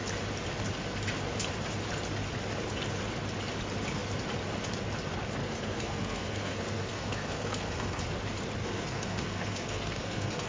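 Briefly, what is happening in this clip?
Heavy rain falling steadily, a dense hiss with many distinct raindrop hits.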